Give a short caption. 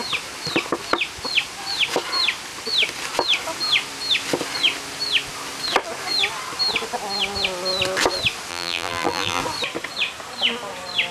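A knife chopping onion and garlic on a wooden cutting board, making sharp knocks.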